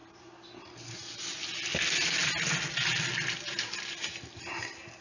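Boiling pasta water and spaghetti poured from a pot into a plastic colander, the water rushing and splashing through into a stainless steel sink. The pour comes in with a knock about two seconds in and tails off near the end.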